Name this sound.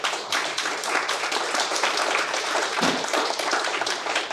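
audience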